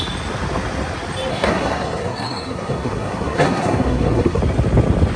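Metal screw-type juicing machine crushing pineapple pieces: a steady grinding churn, with a few knocks as the pieces are pushed down into the hopper with a wooden plunger.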